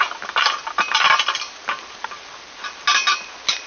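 Green ume plums being taken from a stainless steel tray and set into a glass jar over a layer of sugar: several short scraping, rattling handling noises and soft knocks, then one sharp clink near the end.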